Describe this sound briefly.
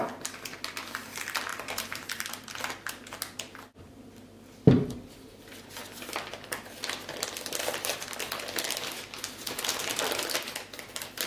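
Thin plastic piping bag crinkling and rustling as it is handled, opened out and filled, in long stretches. Three sharp knocks break it.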